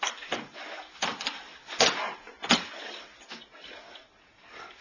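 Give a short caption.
A German Shepherd puppy and a Great Dane play-wrestling on a hardwood floor: a rapid, irregular scatter of claw clicks and paw thumps.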